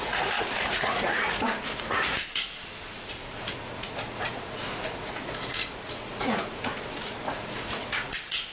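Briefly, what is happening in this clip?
A husky vocalizing in several short falling calls, with sharp clicks scattered throughout.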